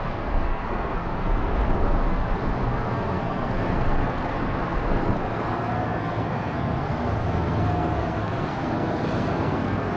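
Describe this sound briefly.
Steady city traffic noise with wind rumbling on the microphone, recorded from a moving bicycle.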